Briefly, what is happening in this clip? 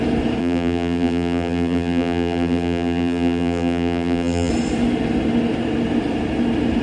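Train running through the station.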